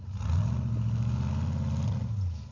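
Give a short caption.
Off-road buggy engine running steadily.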